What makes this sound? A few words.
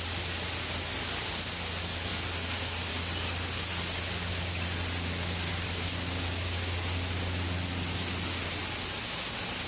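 insects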